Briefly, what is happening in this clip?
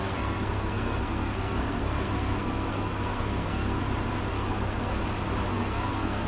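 Diesel railcar engine idling steadily while the train stands at a halt, heard from inside the driver's cab, with a low, evenly pulsing hum.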